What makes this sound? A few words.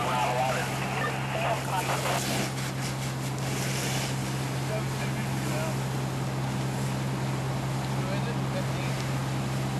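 fire engine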